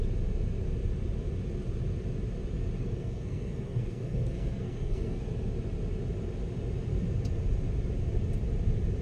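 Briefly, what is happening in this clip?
Steady low rumble of a car's engine and tyres, heard from inside the cabin while driving along a concrete street.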